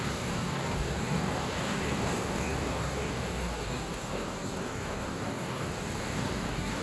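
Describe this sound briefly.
Steady rush of flowing river water.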